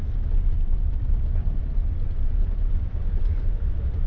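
Steady low rumble of a Scania K440IB-chassis double-decker coach on the move, heard from inside the passenger cabin.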